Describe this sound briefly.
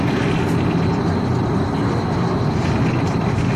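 Harbourcat passenger ferry's engines running under way, a steady low rumble.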